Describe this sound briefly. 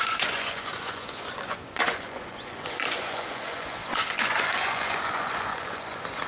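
Skateboard on concrete.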